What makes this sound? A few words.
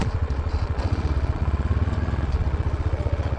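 ATV engine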